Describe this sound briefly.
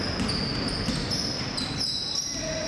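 Basketball being played in a gym: the ball bouncing on the court and high, short squeaks from shoes on the floor, over the steady noise of a large hall.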